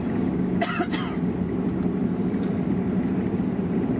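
Bombardier Dash 8-Q400's Pratt & Whitney PW150A turboprop engines running on the ground, a steady low propeller drone heard from inside the cabin. A brief cough about half a second in.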